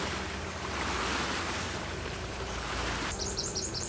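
Steady rushing of wind across the microphone and through the trees, with a low rumble underneath. Near the end there is a quick run of high chirps.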